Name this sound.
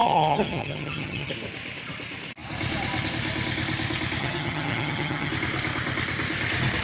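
rooster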